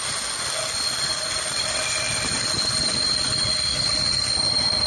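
Empty iron-ore gondola wagons of a freight train rolling past on a curve, wheels rumbling and clattering on the rails, with a steady high-pitched wheel squeal over them.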